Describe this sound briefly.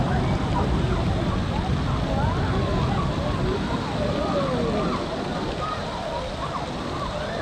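Continuous rush of spraying and splashing water from a water-park play structure's fountains and pouring jets, with many children's voices calling out and chattering in the background throughout.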